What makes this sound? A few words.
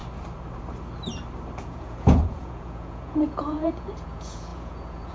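hum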